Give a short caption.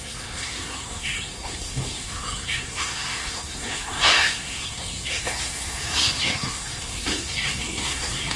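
Outdoor ambience with a steady high insect drone.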